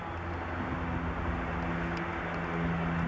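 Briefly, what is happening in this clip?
Jet engines of a Boeing 777-200ER airliner rolling out after touchdown.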